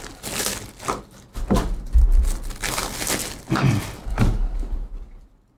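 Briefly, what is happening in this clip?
Plastic wrapping and card packaging crinkling and tearing in irregular rustles with sharp crackles, as a trading card box or pack is torn open by hand.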